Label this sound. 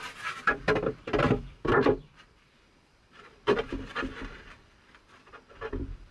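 wooden boards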